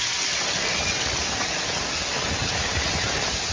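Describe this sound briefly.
Heavy tropical rain pouring steadily onto the ground, fences and roofs.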